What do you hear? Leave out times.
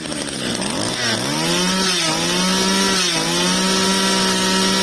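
Mitsubishi TL26 26cc two-stroke brush-cutter engine running.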